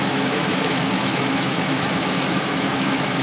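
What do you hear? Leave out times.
Chicken malai boti skewers sizzling steadily as they shallow-fry in oil in a frying pan, with creamy marinade being spooned over them.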